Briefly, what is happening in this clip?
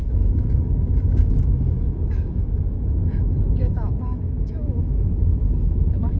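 Steady low rumble of a car's tyres and engine heard from inside the cabin while driving.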